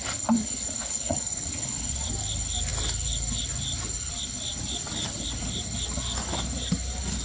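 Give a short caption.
Night insects, likely crickets, chirping.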